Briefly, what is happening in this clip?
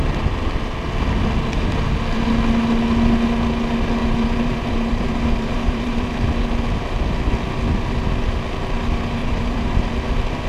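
Triumph Tiger 1200 GT Explorer's three-cylinder engine running at a steady cruise, a level engine drone over wind and road noise.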